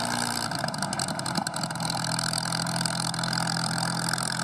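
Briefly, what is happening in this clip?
Supermarine Spitfire PR.XI's Rolls-Royce Merlin V12 running at low taxiing power as the aircraft rolls past.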